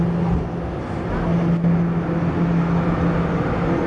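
Taiwan Railway EMU700 electric multiple unit drawing up beside the platform and coming to a stop, its electrical equipment giving a steady low hum over the rumble of the train.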